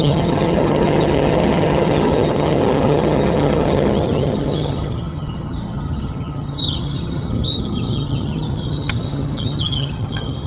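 A low rushing noise fades out about four and a half seconds in, leaving birds chirping and twittering in many short calls.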